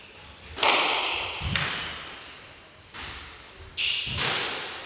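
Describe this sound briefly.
Squash rally.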